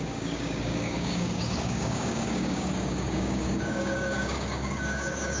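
Car-carrier truck driving along a busy road, a steady engine and tyre rumble with traffic noise that cuts off abruptly near the end.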